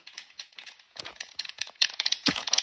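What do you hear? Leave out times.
Handling noise on the recording device's microphone: irregular rustling and crackling with many sharp clicks.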